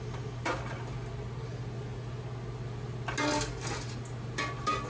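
Glass quart canning jars being set down into a pressure canner, knocking against the metal rack and each other: a single knock about a second in, a clatter past the middle, and two more near the end, the last ringing briefly. A steady low hum runs underneath.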